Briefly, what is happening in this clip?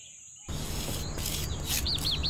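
Wet cement slurry poured from a small bucket onto a flat miniature roof, a dense crackling, splattering noise in three long stretches with short gaps. In the gaps birds chirp faintly.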